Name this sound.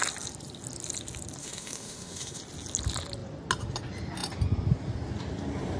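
pouring water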